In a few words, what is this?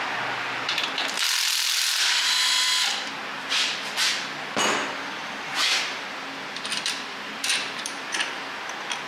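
impact wrench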